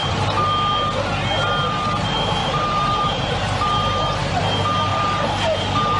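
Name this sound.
reversing alarm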